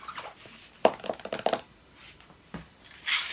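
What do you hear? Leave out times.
Handling noise of a paperback activity book being lowered and set down.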